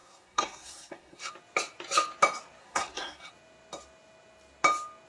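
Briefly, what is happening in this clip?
Metal spoon scraping and knocking against the inside of a stainless-steel kadhai as the stiff barfi mixture is scraped out.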